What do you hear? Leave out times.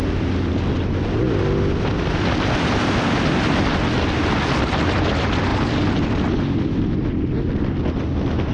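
Motorcycle engine running steadily at highway speed under heavy wind rush on the microphone.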